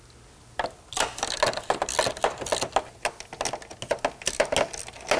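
Hand ratchet with a 10 mm socket clicking in quick, uneven strokes as it backs a nut off the plastic grille shutter assembly. The clicking starts about a second in.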